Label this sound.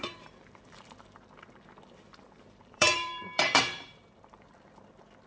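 pot lid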